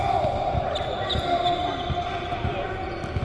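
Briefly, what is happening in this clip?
Basketball dribbled and bouncing on a hardwood gym floor, a run of short knocks all through, with indistinct voices of players in the gym.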